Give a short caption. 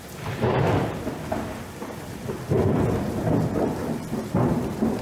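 Thunderstorm: heavy rain falling steadily.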